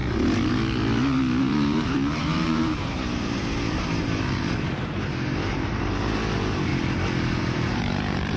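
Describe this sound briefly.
Motocross dirt bike engine heard on board, revving up and down over and over as the rider accelerates and backs off around the track.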